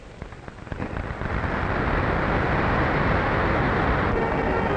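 Large crowd applauding, swelling from about half a second in to a steady, dense clapping.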